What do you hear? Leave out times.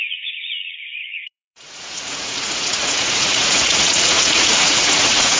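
A run of nature-sound tracks.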